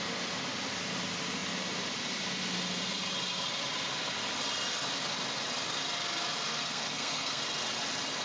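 Large water-cooled circular stone-cutting saw blade running through a big granite block, a steady loud grinding whine with water spray hissing off the blade, swelling a little in the middle.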